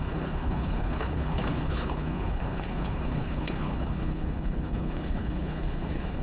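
Small Honda 2000 portable generator running with a steady hum, with a few light clicks from a plastic tackle box being handled, the sharpest about three and a half seconds in.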